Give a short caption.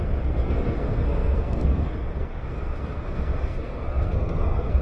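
Airport railway (AREX) electric train running at speed, a steady rumble and rush heard from inside the carriage.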